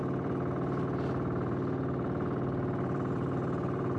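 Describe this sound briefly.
Outrigger bangka's engine running steadily under way, a constant even drone.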